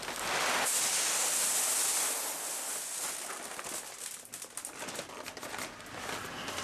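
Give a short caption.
Soybean seed pouring from a paper seed bag into an air seeder's tank.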